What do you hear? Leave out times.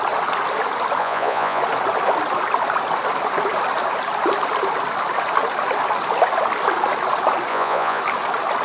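Steady rushing of a flowing creek, an even hiss with no change.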